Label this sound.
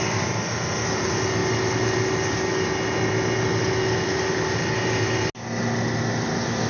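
machinery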